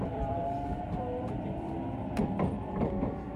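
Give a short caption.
Running sound inside a JR East E233-0 series electric train: a steady low rumble with the traction motors' whine, several tones slowly shifting in pitch.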